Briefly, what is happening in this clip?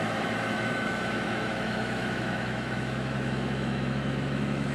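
John Deere 9600i self-propelled forage harvester running under load while chopping corn.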